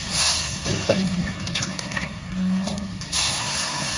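Handfuls of diced banana stem dropped into a pressure cooker of soaked moong dal and water: wet splashes and drips in two spells, near the start and again near the end, over a low steady hum.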